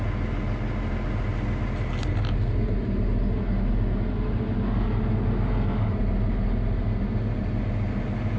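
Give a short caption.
The 6.7-litre Cummins diesel engine of a Versatile Nemesis tractor running steadily, heard from inside the cab as the tractor drives.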